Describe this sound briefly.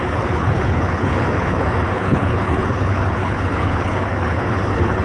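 Vehicle running slowly along a snow-covered dirt road, heard from inside the cab: steady engine hum and tyre noise.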